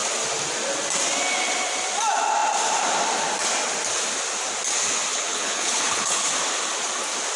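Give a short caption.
Indoor sports hall sound: voices of people talking in the badminton hall.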